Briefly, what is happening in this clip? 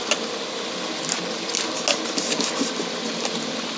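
Sheets of cardstock and patterned paper being handled, laid down and smoothed flat by hand on a wooden table: light rustles and paper slides with occasional sharp taps.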